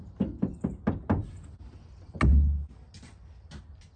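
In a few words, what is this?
chainsaw handling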